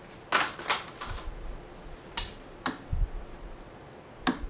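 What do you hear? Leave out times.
A handful of sharp clicks and knocks at irregular intervals, with a few low thuds beneath, from a hand-towel holder being handled and fitted in place.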